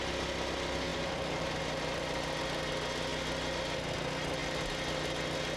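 2017 Rokon Ranger motorcycle's small single-cylinder engine running at a steady speed while riding on the road, at an even pitch and level throughout.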